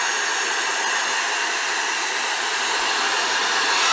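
Handheld hair dryer running steadily, its nozzle held against a laptop's fan vent to blow out dust.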